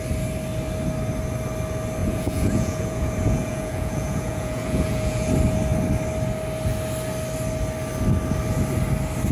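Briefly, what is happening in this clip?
Airbus A350-1000 jet airliner sounding on the apron: a steady high whine held throughout over a loud, uneven low rumble.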